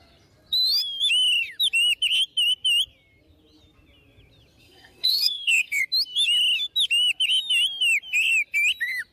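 Male oriental magpie-robin singing: two bursts of rapid, varied whistled notes with quick rising and falling sweeps. The first starts about half a second in and lasts about two seconds. The second, longer one starts about halfway and runs almost to the end.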